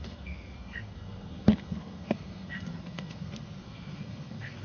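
A few sharp clicks and taps as small screws and a small cast-metal jointer part are handled by hand, the loudest about a third of the way in. Short bird chirps come and go in the background.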